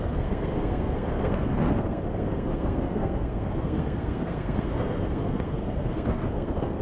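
Steady wind rushing over the microphone of a moving motorcycle, a Hero Xpulse 200, with road and engine noise blended beneath it.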